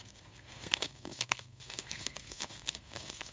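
A paper airplane being folded and creased by hand: irregular paper crinkles and crackles.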